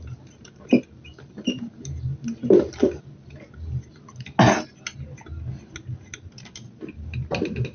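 Scattered small metallic clicks and taps of hands and tools working at the through-bolts of a Suzuki Satria FU 150 cylinder head, with one sharper knock about four and a half seconds in.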